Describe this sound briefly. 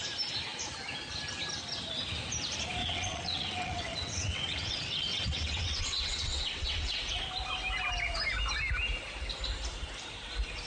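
Wild birds chirping and singing.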